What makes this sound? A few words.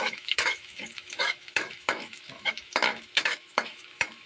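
frying garlic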